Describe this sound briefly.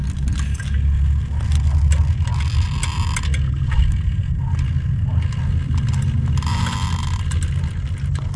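Speedy OAA RC rock crawler working its way over rock: the electric motor and geared VFD twin transmission run with a low whir, while the tyres and chassis give many small clicks and scrapes against the rock.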